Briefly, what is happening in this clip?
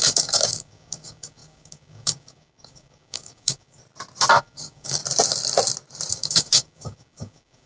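Hard plastic parts of a Bajaj juicer being handled: about a dozen scattered knocks and clicks as the clear lid and body parts are lifted and set down, with short bursts of crinkling plastic wrapping between them.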